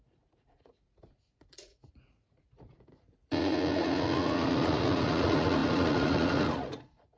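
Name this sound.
sewing machine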